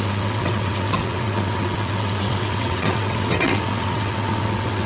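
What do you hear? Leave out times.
A spoon knocking and scraping now and then against a metal pot as boal catfish and potatoes are stirred in curry sauce, over a faint sizzle. A steady low hum runs underneath throughout.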